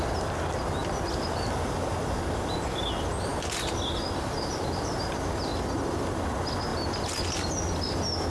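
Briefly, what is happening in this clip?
Countryside ambience: a steady low rumble of background noise with small birds calling in short, scattered chirps.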